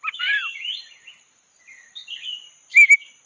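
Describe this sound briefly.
Black-breasted Oriental magpie-robin singing: loud, varied whistled phrases with sweeping and scratchy notes, one after another with short pauses.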